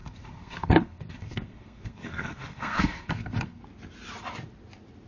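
Cardboard photo mounts being handled and slid over one another: a sharp knock about half a second in, then rubbing and scraping strokes and a few light clicks near the end.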